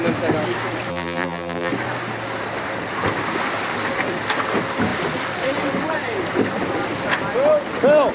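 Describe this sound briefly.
On-board sound of a GC32 foiling catamaran sailing: a steady rush of wind and water, with the crew calling out to one another now and then.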